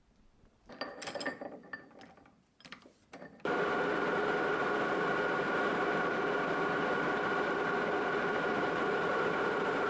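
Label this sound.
lathe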